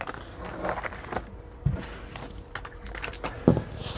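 Unboxing packaging being handled: scattered rustles and light knocks of paper and cardboard, then a louder crinkling of plastic wrap about three and a half seconds in.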